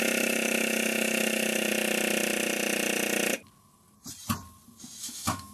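Powered shop press running with a steady hum for nearly four seconds as its ram pushes a crank pin into a crankshaft flywheel half, then cutting off. Afterwards come a few light metallic clicks as a feeler gauge is slipped in beside the connecting rod to check side clearance.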